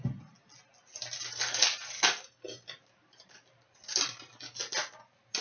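Trading card pack wrapper crinkling and hockey cards being handled, in bursts of rustling with sharp clicks, with a soft thump near the start.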